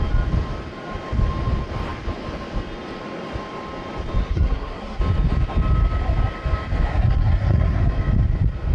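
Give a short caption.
Airliner jet engines at taxi power, heard from a distance as a steady whine.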